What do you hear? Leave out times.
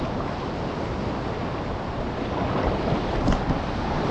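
Sea swell washing against a rock jetty, with wind rumbling on the microphone.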